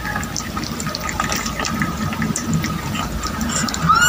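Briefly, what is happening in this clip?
A kitten lapping milk from a metal spoon: faint, quick wet clicks and ticks of its tongue.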